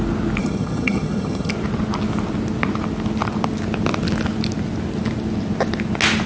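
A dog gnawing and chewing on a stuffed cloth doll: soft, irregular little clicks of teeth and mouthing, with one sharp click about five and a half seconds in. A high, wavering whine starts just before the end.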